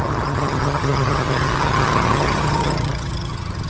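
Steady low rumble of wind on the microphone and tyre noise from an e-bike riding along a paved street, swelling slightly in the second half.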